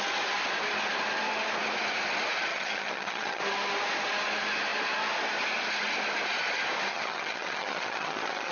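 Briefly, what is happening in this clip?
Steady wind and road noise with the drone of a Suzuki SV400S motorcycle's V-twin engine at a steady cruise through a road tunnel.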